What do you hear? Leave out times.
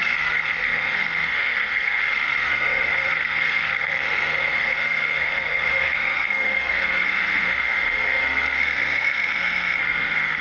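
Yamaha WR450F's single-cylinder four-stroke engine, fitted with an Akrapovič exhaust, running as the enduro bike is ridden, its pitch rising and falling again and again with the throttle. A steady hiss runs underneath.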